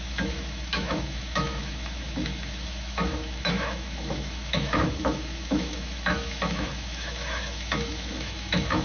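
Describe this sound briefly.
Onions, garlic, ginger and mushrooms frying in a pan for a stir fry, being stirred: a utensil scraping and clicking against the pan over the sizzle.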